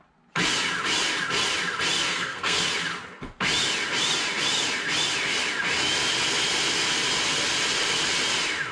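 Electric countertop blender puréeing a cilantro, lime juice and liquid sauce: two runs, a short one of about three seconds, a brief stop, then a longer run of about five seconds. The motor's whine wavers up and down in pitch at first, then holds steady before spinning down near the end.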